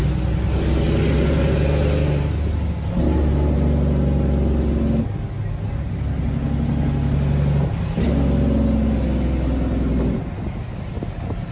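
Dump truck's diesel engine running under load, its pitch holding steady for a few seconds at a time and then changing, four times in all; the sound cuts off abruptly at the end.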